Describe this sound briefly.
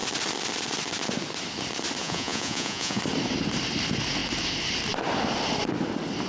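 Ground fountain firework spraying sparks.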